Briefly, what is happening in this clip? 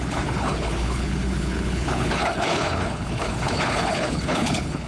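Heavy diesel construction machinery running steadily, with frequent knocks and clatter over a constant low engine drone.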